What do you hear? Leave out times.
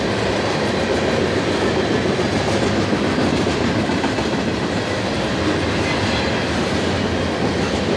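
Freight train cars, tank cars among them, rolling past at speed: a loud, steady rumble of steel wheels on rail with the clickety-clack of wheels over rail joints.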